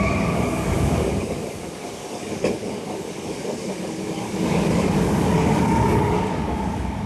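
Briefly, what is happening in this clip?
Two coupled Newag Impuls 45WE electric multiple units pulling away, their traction drive giving a slowly rising electric whine over the noise of the wheels on the rails.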